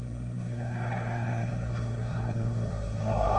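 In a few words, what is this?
engine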